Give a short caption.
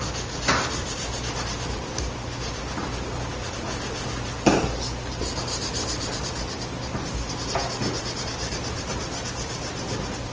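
Felt-tip marker scribbling on paper as an area is coloured in: faint, rapid back-and-forth strokes in two spells, with a couple of light knocks in between.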